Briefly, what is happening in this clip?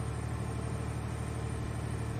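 Hydraulic car shell baler running with a steady, engine-like hum from its power unit as its lids press a scrapped car body.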